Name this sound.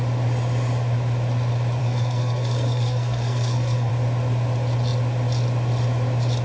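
straight razor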